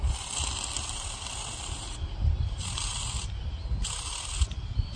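Air blown by mouth into a mini-bike carburetor's fuel inlet, hissing out past the float needle valve in four bursts with short breaks. This is a test of whether the needle shuts off the flow when the float is pressed up.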